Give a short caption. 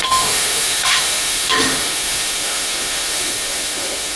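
Coconut cajeta (grated coconut in melted panela and butter) sizzling with a steady hiss in a large metal pot, the mixture still wet as it cooks down.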